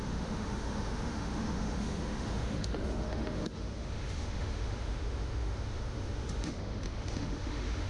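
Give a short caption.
Steady cockpit noise of a jet airliner on approach: airflow and engine rumble, heaviest in the low range.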